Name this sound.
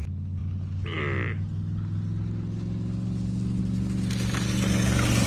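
car engine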